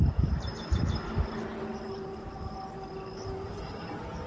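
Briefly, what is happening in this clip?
A steady, high-pitched insect call.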